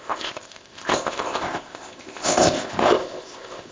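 A black nylon tactical rucksack being handled and turned over by hand: fabric rustling, with small clicks and clinks from its plastic buckles and strap hardware. It is loudest in a burst of rustling about two and a half to three seconds in.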